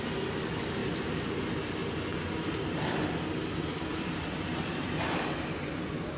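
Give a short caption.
A steady background hum throughout, with a few faint light clicks as steel pushrods are set down into the hydraulic lifters of a 3.3 V6 engine.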